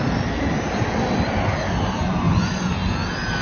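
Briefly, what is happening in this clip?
Radio-controlled park-flyer biplane's motor and propeller droning in flight.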